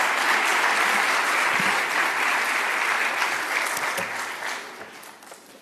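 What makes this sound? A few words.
audience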